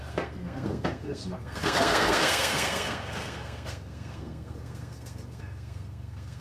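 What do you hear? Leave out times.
The front door of a Pepsi vending machine is worked open and later shut.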